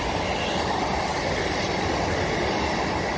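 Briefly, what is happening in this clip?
A DB Cargo Class 66 diesel locomotive comes up and passes.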